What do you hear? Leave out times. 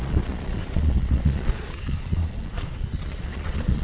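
Mountain bike descending a dirt and gravel trail at speed: wind noise buffeting the microphone over the rumble of knobby tyres on loose ground, with a few sharp clicks and rattles from the bike over bumps.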